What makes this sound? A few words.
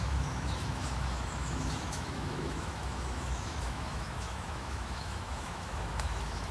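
birds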